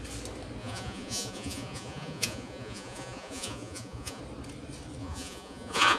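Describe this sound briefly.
Small plastic clicks and handling noises as SATA data and power cable connectors are pushed onto a hard drive.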